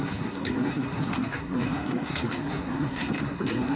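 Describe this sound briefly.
Beko WTK104121W front-loading washing machine turning its drum in the rinse.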